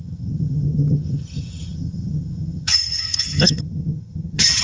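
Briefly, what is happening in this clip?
A disc golf disc striking the metal chains of a basket.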